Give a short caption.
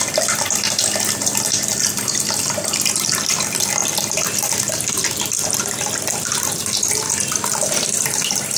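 Water from a homemade cement tabletop waterfall fountain trickling and splashing steadily down its leaf-shaped tiers into the basin, with many small drips.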